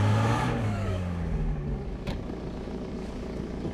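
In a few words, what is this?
car engine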